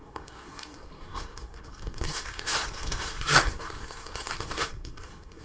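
Foil trading-card pack crinkling and tearing as it is opened by hand, in several short crackly spells, loudest about three and a half seconds in.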